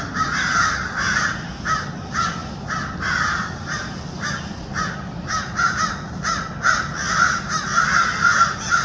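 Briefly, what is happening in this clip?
Harsh animal alarm calls, many overlapping and going on without a break, with short sharp calls repeated rapidly throughout. They are raised at a fisher on the tree trunks.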